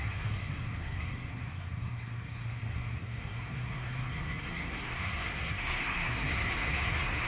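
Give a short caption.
Motorcycle engine running under way with wind rushing over the microphone.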